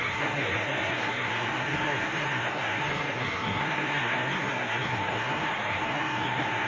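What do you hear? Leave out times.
Electric motor and hydraulic pump of a crane's power pack running steadily with a low hum and a faint whine.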